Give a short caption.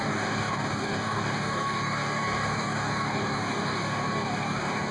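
Kubota B1700 compact tractor's three-cylinder diesel engine running steadily while it pushes snow with its blade, its pitch shifting slightly now and then.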